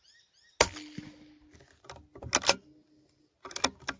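A single shot from a CZ 452 bolt-action .22LR rifle about half a second in, followed by two clusters of short metallic clicks as the bolt is worked to eject the spent case and chamber the next round.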